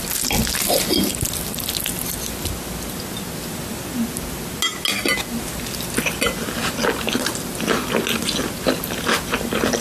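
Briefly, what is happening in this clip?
Close-miked chewing and crunching of a thick pizza slice topped with bacon and fried hash browns, in dense irregular bites.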